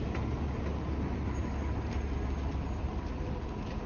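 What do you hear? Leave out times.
City street traffic.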